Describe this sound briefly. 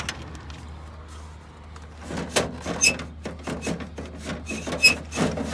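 Handling noises from hands working a wiring connector and cardboard around a heater blower fan in a bus's front heater compartment.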